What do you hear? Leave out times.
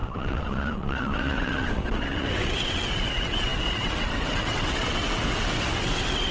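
Car pulling away and driving along a road, heard from a camera mounted on its roof: a loud, steady rush of wind and road noise.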